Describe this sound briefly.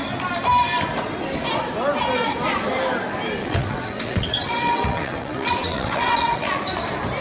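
A basketball bouncing on a hardwood gym floor during play, the strikes repeating throughout, with voices shouting in the gym.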